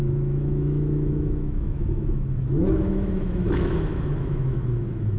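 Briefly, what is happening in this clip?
Audi R8 V10 Plus's naturally aspirated 5.2-litre V10 heard from inside the cabin: revs rising and falling as the car slows and gears down, with quick rev spikes on the downshifts.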